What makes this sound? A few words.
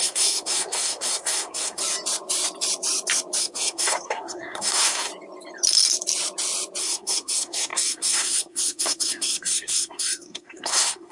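spray can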